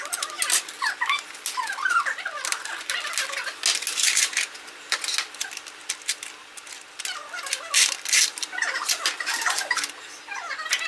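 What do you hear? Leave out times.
ABS plastic keycaps in a clear plastic blister tray being handled: irregular clicks and rattles of plastic, with short squeaky creaks, over a faint steady hum.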